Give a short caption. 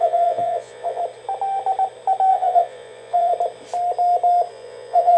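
Morse code (CW) signal received on a Ten-Tec T-Kit 1056 direct-conversion receiver: a single steady beep tone keyed on and off in dots and dashes over faint band hiss.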